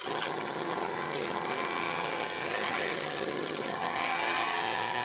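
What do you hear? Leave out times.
Craftsman B2200 leaf blower's two-stroke engine, freshly fitted with a new carburetor, starting after a few short bursts, revving up and running at a steady high speed while the carburetor is adjusted, its pitch wavering slightly as the screw is turned.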